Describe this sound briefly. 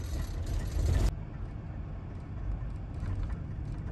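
Engine and road rumble of a small passenger minibus, heard from inside the cabin while it drives.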